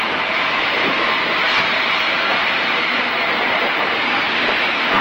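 Steam locomotive hauling a loaded iron ore train steadily past: a continuous rush of train noise with a couple of brief knocks from the moving train.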